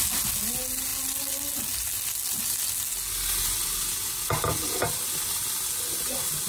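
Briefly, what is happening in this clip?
Breaded fish fingers sizzling in hot oil in a frying pan, a steady hissing crackle.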